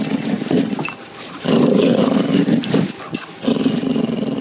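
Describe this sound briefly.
Dog growling while it tugs on a plush toy in a game of tug-of-war, in three long rough stretches, with scattered clicks and rustles from the struggle.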